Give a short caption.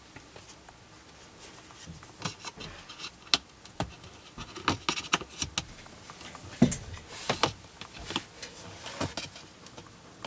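Cardboard Apple iPad box being handled and opened by hand.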